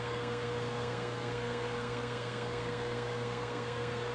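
Vertical milling machine running with no cut being taken: a steady hum with a constant whine over it.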